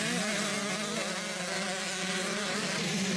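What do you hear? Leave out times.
Enduro dirt bike engines running and revving as riders pass.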